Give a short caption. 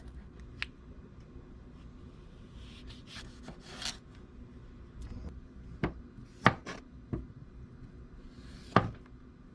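Chef's knife slicing cucumber and radish on a plastic cutting board: irregular knife taps against the board with soft blade-on-vegetable rubbing.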